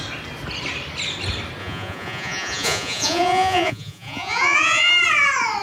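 Cats yowling at each other in a fight standoff: a short yowl about two and a half seconds in, then a long, louder yowl that wavers up and down in pitch through the second half.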